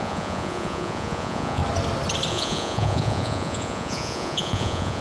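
A volleyball being played on an indoor court: two sharp thumps of the ball, the louder about three seconds in and another under two seconds later, with short sneaker squeaks from players moving on the court floor, in a large arena hall.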